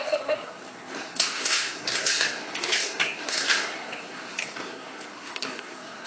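Crisp fried fuchka (panipuri) shells crackling and crunching as they are cracked open by hand and eaten, a dense run of crackles about a second in, then scattered ones.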